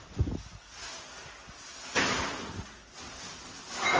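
Plastic bin bag rustling as a dustpan of swept floor debris is emptied into it, with a short knock about half a second in and a louder rustle of debris going into the bag a couple of seconds later.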